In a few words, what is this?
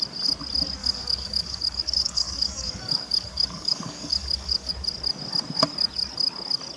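cricket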